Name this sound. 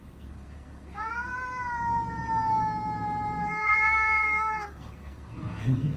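cat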